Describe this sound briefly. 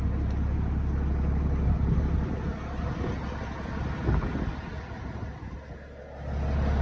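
Heavy semi truck's low, steady rumble.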